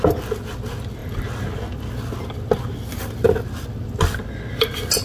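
Wooden rolling pin working a slab of seitan dough on a wooden board: one sharp knock just after the start, then a few soft taps and handling sounds.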